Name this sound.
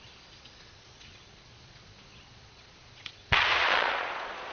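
shotgun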